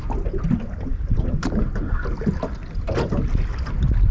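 Water lapping and slapping against the hull of a small open boat, with occasional knocks against the hull and low wind rumble on the microphone.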